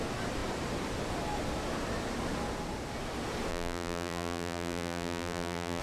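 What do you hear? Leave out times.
Indoor water park ambience: a steady wash of rushing, splashing water from the wave pool and fountains, with faint voices of swimmers mixed in.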